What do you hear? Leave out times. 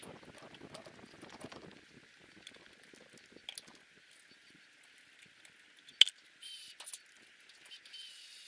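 Scattered clicks and knocks of hand work at the edge of a corrugated metal shed roof from a wooden ladder.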